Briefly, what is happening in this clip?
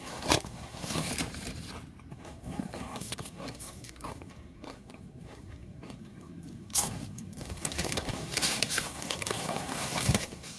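Potato chips being bitten and chewed close to the microphone: loud, irregular crunching that comes in spells of sharp crackles, with quieter chewing between bites.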